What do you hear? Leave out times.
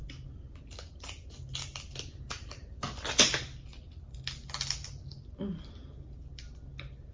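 Shellfish shell being peeled and cracked apart by fingers close to the microphone.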